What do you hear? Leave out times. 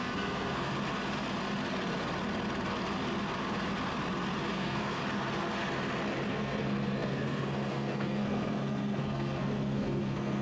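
Airbus AS350 (AStar) single-engine helicopter taking off, its turbine and main rotor running loud and steady as it lifts off the pad.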